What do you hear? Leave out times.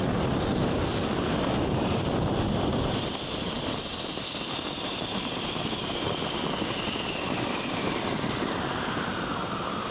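A snow tube sliding fast down an icy tubing run, with a steady rush of wind on the microphone and snow hissing under the tube. A whine rises as the tube picks up speed, holds.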